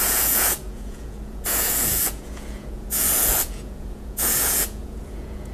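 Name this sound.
airbrush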